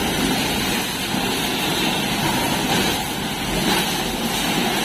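Steady hiss of high-pressure washer jets spraying water against a tractor's engine and bodywork.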